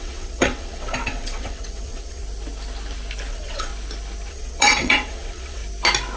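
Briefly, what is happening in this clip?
A metal spoon clinking and scraping against a ceramic bowl of cereal and milk: a handful of separate clinks.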